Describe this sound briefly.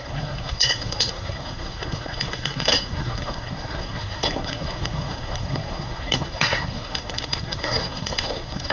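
Thick curry simmering in a wok, bubbling with scattered sharp pops, over a steady low hum.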